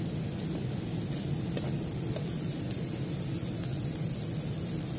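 Nasi goreng sizzling in a hot wok, a steady crackling hiss, with a spatula tossing it and one sharp knock just after the start.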